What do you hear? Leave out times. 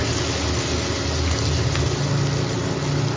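Battered chicken pakoras deep-frying in hot oil in a pan, with a steady sizzle and bubbling of the oil.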